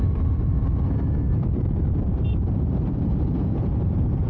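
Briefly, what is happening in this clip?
KTM Duke 390's single-cylinder engine accelerating through the gears.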